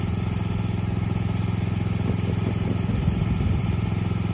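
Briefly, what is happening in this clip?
Small gasoline engine of the roofing equipment running steadily at a constant speed.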